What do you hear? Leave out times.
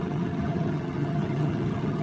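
Steady low engine rumble at an even level, with no change or break.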